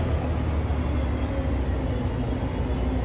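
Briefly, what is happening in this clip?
Heavy construction machinery engines running steadily, a continuous drone, with a few short horn toots.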